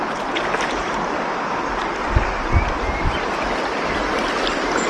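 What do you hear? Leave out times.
Steady rush of flowing river water around a wading angler.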